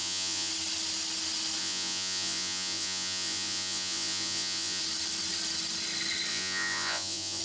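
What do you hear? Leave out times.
Myford lathe running with a steady hum while a flat-bottom drill bores into an aluminium bar.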